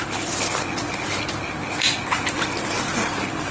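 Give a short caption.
Satin bag lining being handled: quiet fabric rustling over a steady, faint high whine in the background.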